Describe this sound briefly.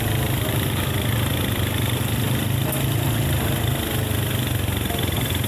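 Side-by-side UTV engines running steadily at low speed along a dirt track, a constant low drone.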